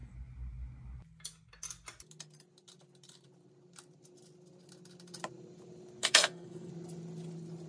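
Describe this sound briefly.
Scattered light clicks and rattles of gloved hands handling a bicycle cable and small plastic parts at the frame.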